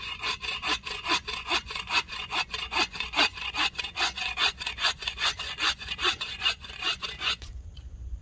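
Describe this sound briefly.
Folding bow saw cutting through a fallen log with rapid back-and-forth strokes.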